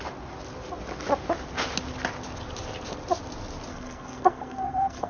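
Ex-battery laying hens clucking, with short calls scattered through and a longer drawn-out call near the end.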